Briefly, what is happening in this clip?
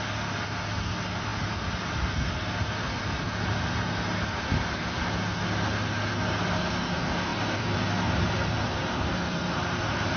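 Shantui crawler bulldozer's diesel engine running steadily under load as it pushes soil.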